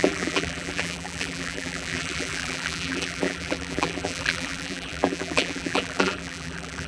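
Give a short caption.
Flat rice noodles and bean sprouts sizzling in a hot steel wok as they are stir-fried. A metal spatula scrapes and clanks against the wok now and then.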